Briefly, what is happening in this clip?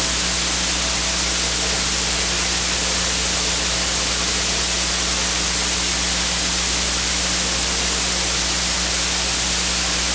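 Steady electrical hiss with a low, even hum from the sound feed, unchanging throughout; no singing or organ comes through.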